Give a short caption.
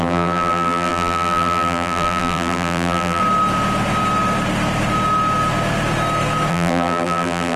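Semax heavy forklift's engine running as it carries and stacks a 5-ton steel coil, its pitch shifting up and down as it works.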